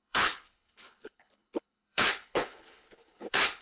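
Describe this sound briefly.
Tiberius T8.1 CO2 paintball gun firing Bulls Breaker balls at a dummy head, each shot a sharp crack.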